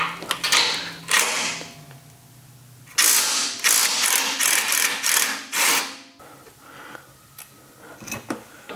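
DeWalt cordless ratchet on a socket extension spinning a 15 mm nut off a shock tower mount bolt, run in short bursts: a few in the first two seconds, then about six in quick succession in the middle. A few light clicks follow near the end.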